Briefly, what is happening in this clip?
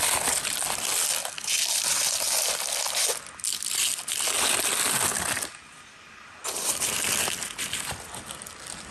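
Baked mud crust cracking and crumbling as a knife breaks it open, with the aluminium foil beneath crinkling as it is pulled away, in repeated bursts with short pauses between them.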